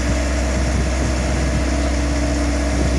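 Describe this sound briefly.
XCMG XE60G mini excavator's diesel engine running steadily, with a higher tone coming and going as the arm and bucket work.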